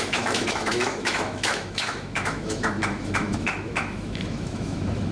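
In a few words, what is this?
applause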